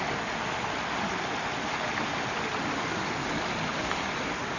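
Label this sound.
ambient noise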